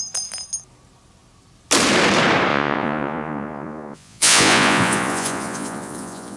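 A few light metallic clicks, then the loud report of a Serbu RN50 .50 BMG rifle firing, trailing off in a long echo. A second equally loud report with the same long echo follows about two and a half seconds later.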